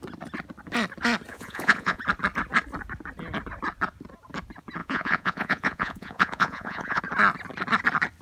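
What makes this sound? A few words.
duck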